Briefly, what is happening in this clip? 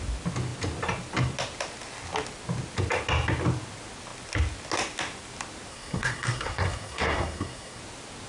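Irregular clicks, taps and soft knocks of hands handling and flexing a worn-out, torn Adidas Neo sneaker, with a few duller thumps among them.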